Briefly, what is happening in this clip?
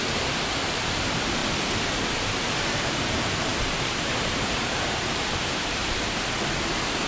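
Steady rushing background noise of an open-air shopping street.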